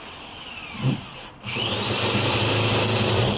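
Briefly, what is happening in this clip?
K&B 82 two-stroke glow engine driving a Turbax III ducted fan with a cut-down 9-blade Ramtec rotor.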